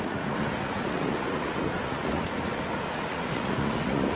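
Four KiwiRail DL-class diesel-electric locomotives approaching under power, a loud, steady rumble that grows a little louder near the end as they draw closer.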